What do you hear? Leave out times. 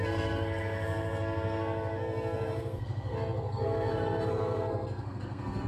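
Diesel freight locomotive sounding its multi-note horn for a grade crossing in the standard crossing pattern, two long blasts, a short one and a long one, over the rumble of its engine.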